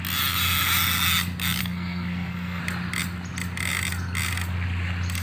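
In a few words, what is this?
fishing reel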